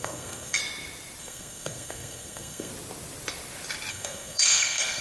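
A china plate clinking as food is tipped off it into a mixing bowl. There is a sharp ringing clink just under a second in, light taps in between, and a louder ringing clink about two-thirds through that dies away over half a second.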